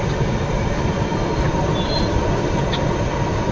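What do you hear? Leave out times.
Steady low rumbling background noise with a faint steady hum and a few faint clicks.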